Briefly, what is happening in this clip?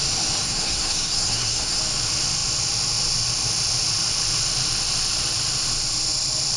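Steady rushing noise of storm wind and breaking seas heard aboard a bulk carrier, with a rough low rumble underneath.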